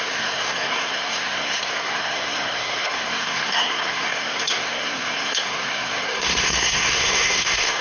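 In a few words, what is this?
welding arc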